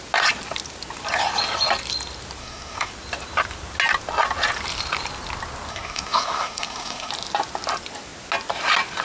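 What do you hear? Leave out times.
Metal spoon stirring thick food in an aluminium Polish mess-kit pot on a small camp stove: irregular scrapes and clinks of spoon against the pot, some with a brief metallic ring. Food sizzles faintly underneath as it heats.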